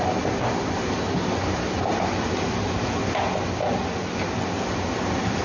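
Sliced taro roots and cumin seeds frying in hot oil in a pan: a steady sizzle, with a few sharp pops, the loudest two about half a second apart a little past the middle.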